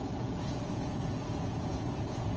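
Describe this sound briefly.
Ground beef and taco-seasoning water sizzling in a hot enamelled cast-iron skillet as it is stirred with a wooden spoon, with light spoon scrapes. A kitchen tap runs at the same time, and the two together make a steady, even hiss.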